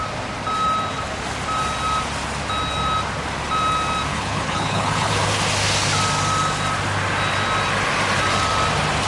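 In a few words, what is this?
backup alarm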